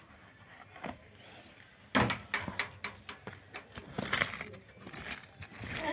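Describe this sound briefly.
Cardboard pizza box and plastic sauce sachets being handled: scattered light clicks.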